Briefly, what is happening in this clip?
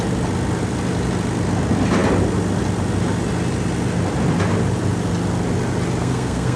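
Automatic paper sewing and folding machine running.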